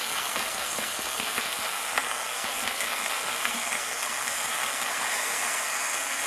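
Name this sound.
paddle mixer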